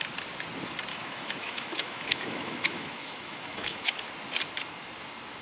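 Scattered sharp metallic clicks and small scrapes of a Ruger LC9s Pro 9mm pistol's slide and parts being worked by hand to seat them during reassembly, the loudest clicks coming in the middle.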